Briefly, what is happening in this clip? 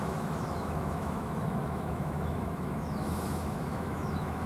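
Steady low drone of a boat's engine running, even throughout, with a noisy wash over it.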